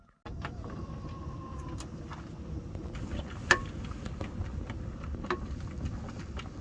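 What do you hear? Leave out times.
Cooking-pot handling sounds.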